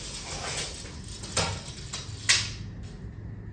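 Steel tape measure being handled: the blade slides out with a light rasp, then two sharp clicks about one and a half and two and a half seconds in.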